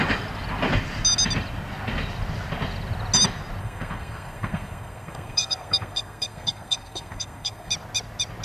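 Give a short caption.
A single-car Tenryū Hamanako Railroad diesel railcar running past, its wheels clacking over the rail joints with a low engine rumble underneath.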